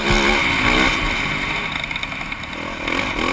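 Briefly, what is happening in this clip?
Motocross bike engine heard from the rider's helmet camera at racing speed. The revs climb and fall back again and again as the throttle is worked. A constant rush sits over it, with occasional sharp knocks.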